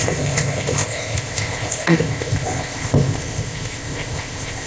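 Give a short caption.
Wooden spatula stirring watery dal in a wok, knocking and scraping against the pan now and then, about six sharp taps at uneven intervals, over a steady low hum.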